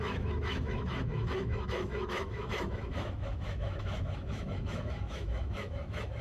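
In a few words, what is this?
wood shaping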